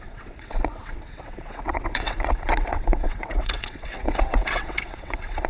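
Dek hockey play: sticks and ball clacking against each other and the plastic tile court, with shoes scuffing. The clacks are irregular, coming thick and fast from about halfway in, over a low rumble of wind and movement on the microphone.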